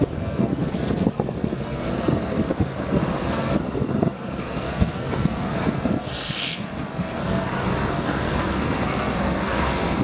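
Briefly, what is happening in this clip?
Two diesel freight locomotives pass close by with their engines drumming.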